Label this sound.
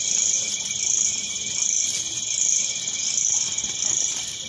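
insects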